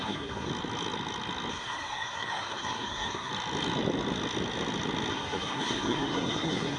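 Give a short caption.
Kubota tractor's diesel engine running steadily under load while pulling a disc plough through the soil.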